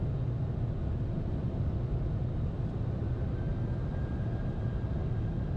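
Steady low rumble of airflow and engine noise on the flight deck of a Boeing 747-400ERF freighter on approach. A faint, steady high tone joins about three seconds in.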